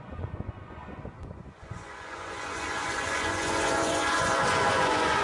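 Diesel locomotive air horn sounding one long steady chord from about two seconds in, growing louder, over the rumble of passing Norfolk Southern freight locomotives.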